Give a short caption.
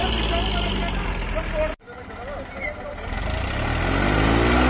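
Massey Ferguson 245's three-cylinder diesel engine working at high revs under heavy load, hauling a sugarcane-laden trolley. The revs sag and climb again a few times.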